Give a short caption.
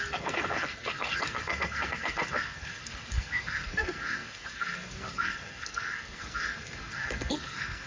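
Waterfowl calling in a farmyard.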